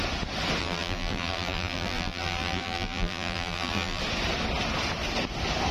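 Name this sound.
train horn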